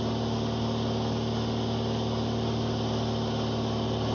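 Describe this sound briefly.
Steady in-flight drone of a 1993 Velocity S-FG's 180 hp pusher engine and propeller, heard inside the cabin: a constant low hum with several even tones over a hiss of airflow.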